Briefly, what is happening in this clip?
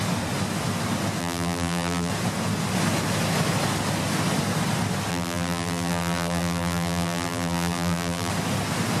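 Steady rain falling, an even, unbroken hiss with no thunder.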